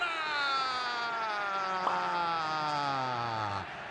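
A football TV commentator holding one long drawn-out shout for nearly four seconds, its pitch slowly falling, over stadium crowd noise, with a single sharp knock about two seconds in.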